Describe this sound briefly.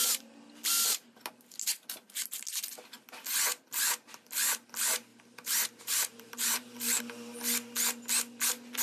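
Cordless drill run in short trigger bursts, boring holes through a hand-held disc, with a faint motor whine in each burst.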